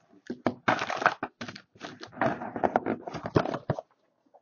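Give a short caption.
Hands opening a cardboard trading-card box: a string of taps, scrapes and rustles as the lid and inner tray come off and the packs are taken out.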